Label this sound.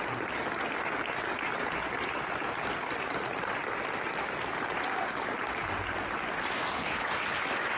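applause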